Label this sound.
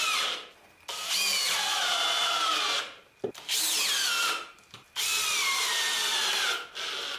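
power tools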